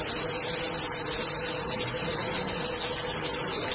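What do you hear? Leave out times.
Meat sizzling on a hot grill.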